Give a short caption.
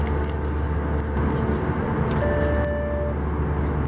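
Steady cabin noise of an Airbus A320 in flight.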